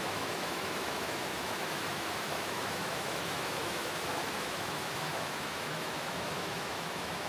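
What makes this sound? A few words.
waterfall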